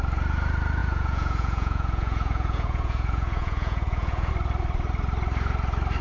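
Motorcycle engine running steadily: a continuous low rumble with a faint steady whine above it.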